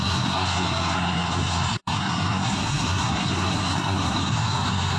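CLAAS tracked combine harvester running steadily as it harvests a ripe rice field: an even engine and machinery drone with a low hum. The sound cuts out for a split second about two seconds in.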